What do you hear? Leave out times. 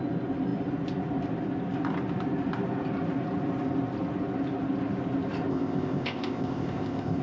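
Steady mechanical hum with scattered sharp, light metallic clicks and taps as pork steaks are laid onto a smoker's grill grate.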